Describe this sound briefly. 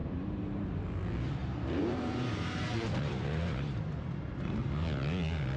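Several motocross bikes racing past, their engines revving up and down in overlapping rising and falling pitches.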